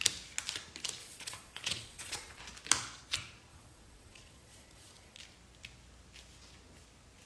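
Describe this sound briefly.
Fortune-telling cards being handled and laid down.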